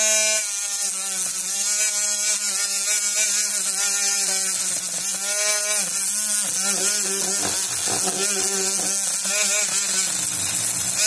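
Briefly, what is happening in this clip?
Small handheld rotary grinder motor whining at high speed, its pitch wavering and dipping as a sanding drum is pressed against rusty steel pliers to strip the rust.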